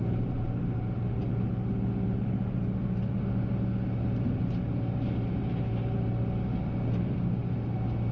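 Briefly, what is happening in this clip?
New Holland 7740 tractor's diesel engine running steadily under load, driving a rotary brush cutter through tall grass, with an even, unchanging drone.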